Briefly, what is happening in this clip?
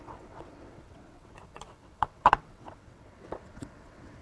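Top cover of a CVT transaxle being fitted and pressed into place by hand.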